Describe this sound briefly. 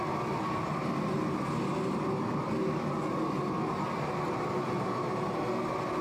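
A loud machine drone that runs on without change and without any rhythm.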